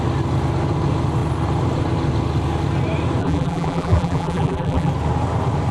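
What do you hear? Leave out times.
Steady low rumble of vehicle engines running.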